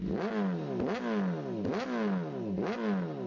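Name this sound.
motorcycle engine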